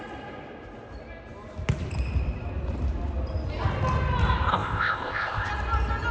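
A ball is struck once sharply about two seconds in, a futsal ball in play. After it the hall gets louder, with overlapping shouting voices and a low rumble of movement.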